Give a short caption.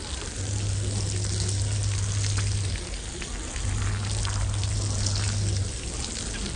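Soapy water pouring from a watering can onto a wet rug, with a steady hiss of water and foam.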